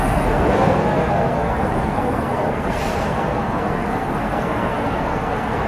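Seoul Metro Line 8 8000-series (second-batch) train running along the line: a steady rumble of wheels on rail that eases slightly, with a brief faint hiss a little over two and a half seconds in.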